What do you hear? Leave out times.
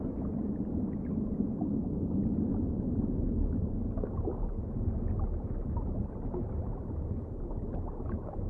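Muffled underwater ambience: a steady low rumble of moving water with scattered faint clicks.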